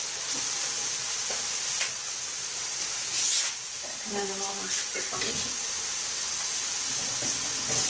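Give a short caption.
Chopped vegetables frying in oil in a skillet: a steady sizzle with occasional crackles.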